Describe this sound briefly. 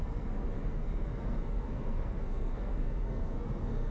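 Semi truck cruising at highway speed, heard from inside the cab: a steady drone of engine and tyre and road noise with a faint steady hum.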